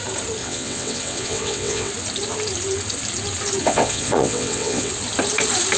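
Sliced onions sizzling in hot oil in a wok, a steady frying hiss with a few sharp crackles around four seconds in and once more shortly after.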